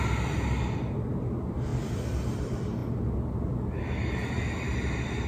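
A person breathing audibly during a strenuous yoga flow: three long, airy breaths, each a second or more, over a steady low hum.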